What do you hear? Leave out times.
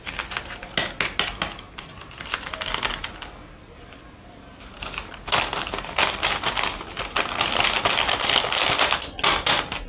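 Paper cutouts and a clear plastic sheet being handled: crinkling and rustling in irregular bursts of sharp clicky taps, with brief pauses between them.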